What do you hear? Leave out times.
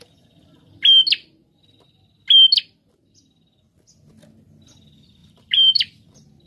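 Caged tailorbird (prenjak) calling.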